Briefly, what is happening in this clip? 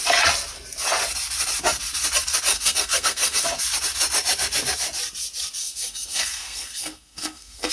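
A sponge scrubbing a wet sheet-metal panel in steady rubbing strokes, with a few sharp knocks as the panel is handled.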